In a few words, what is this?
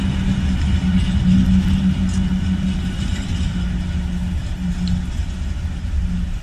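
freight train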